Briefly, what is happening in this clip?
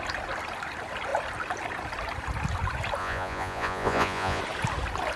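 Shallow creek water babbling steadily over rocks in a riffle, a continuous rushing with fine splashing detail.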